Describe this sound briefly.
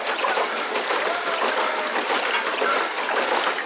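Water splashing and sloshing, churned by a pedal boat's paddle wheel, as a dense run of small irregular splashes.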